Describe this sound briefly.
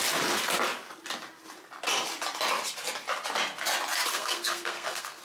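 Crinkling and crackling of clear plastic film being peeled off a cardboard perfume box, with irregular clicks and taps as the box is handled and its flap opened.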